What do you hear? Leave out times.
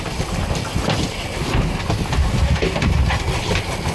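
Wind rumbling on the microphone aboard a boat at sea.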